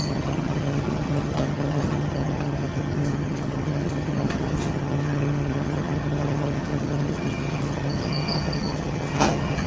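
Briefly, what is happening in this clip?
Inside a double-decker bus.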